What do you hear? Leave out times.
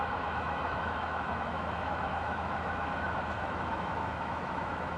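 Two coupled DR1AC diesel multiple units running away from the listener, their diesel engines giving a steady drone that slowly fades as the train recedes.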